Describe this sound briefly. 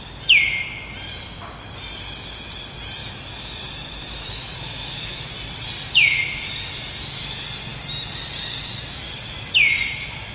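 Birds calling.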